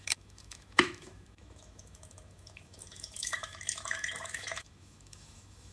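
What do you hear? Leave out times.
Glassware and drink-making handling sounds: clinks, taps and rustles, with liquid sounds.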